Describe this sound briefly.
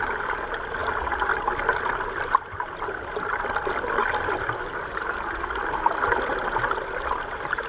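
Swimming pool water heard from underwater: a steady muffled rush with a fine crackle of bubbles and swimmers' strokes.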